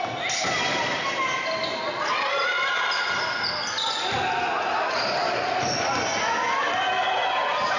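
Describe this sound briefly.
Basketball bouncing on a hardwood gym floor as players dribble, with voices calling and talking throughout in a reverberant hall.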